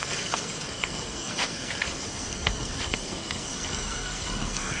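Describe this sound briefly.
Honey badger sloshing and splashing in shallow floodwater as it forages, with scattered sharp snaps and knocks. Behind it runs a steady high-pitched trill of insects.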